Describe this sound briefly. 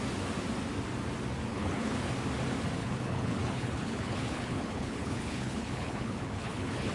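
Steady rushing sea ambience, waves washing with wind, swelling gently a few times, over a low hum.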